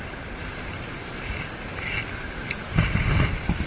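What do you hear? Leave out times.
Rustling and rubbing noise on a body-worn camera as the wearer pushes through streamside vegetation, over a low uneven rumble.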